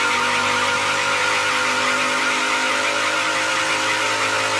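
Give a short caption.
A motor vehicle's engine running hard, its pitch stepping up and down.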